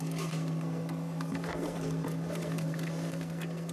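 Light metallic clicks of bolts and a socket extension being handled while the spindle mounting bolts are threaded in by hand, the sharpest click near the end, over a steady low hum.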